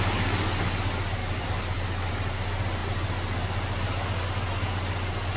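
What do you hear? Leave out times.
Rushing floodwater of a wadi in flash flood, a steady loud wash of churning water, over a constant low hum.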